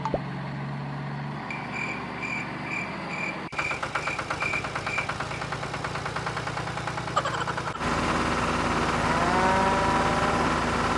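Vehicle engine sound, most likely a dubbed tractor engine effect. A steady low hum is joined by a repeated high beeping and then a fast rattle. About two-thirds of the way in it switches abruptly to a louder, steady engine running.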